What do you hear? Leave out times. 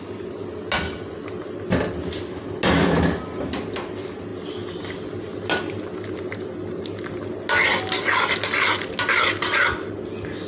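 A metal spoon clinking and scraping against a metal cooking pot as tomato purée is stirred into a potato curry. There are a few sharp knocks.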